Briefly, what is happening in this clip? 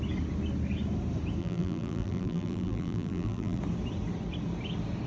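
Steady low rumble of outdoor background noise, with scattered short bird chirps throughout.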